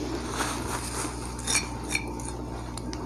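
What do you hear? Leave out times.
Close-miked eating: chewing fried duck picked off the bone by hand, with scattered small clicks and clinks against a plate. A steady low hum runs underneath.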